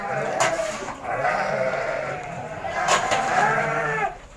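Penned goats and sheep bleating, several wavering calls overlapping one another, with a sharp click about three seconds in. The sound cuts off suddenly near the end.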